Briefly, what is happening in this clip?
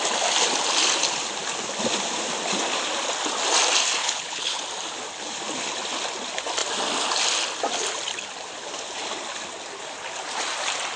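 Small sea waves washing and splashing against the rocks and pebbles of the shore.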